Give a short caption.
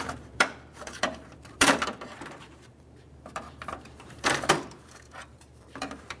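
Irregular sharp plastic clicks and snaps, about a dozen, as a flat-blade screwdriver pries the plastic locking clips of a Chevrolet Trailblazer's front grille free along its top edge.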